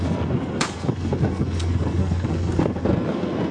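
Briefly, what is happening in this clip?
Scattered single shotgun shots, about nine in all, fired in ones and quick pairs and threes, over steady wind buffeting the microphone.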